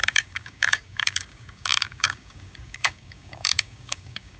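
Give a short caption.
The plastic case halves of an HP 20S calculator being pressed and snapped back together by hand: a run of irregular sharp plastic clicks with short scrapes and creaks in between, a few of them louder.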